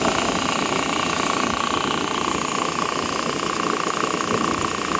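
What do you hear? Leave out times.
Film slitting machine running, a steady mechanical hum from its motors and rollers as the printed plastic film web runs through.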